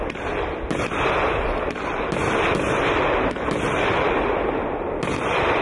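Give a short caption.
A 25-shot consumer firework cake firing its shots one after another.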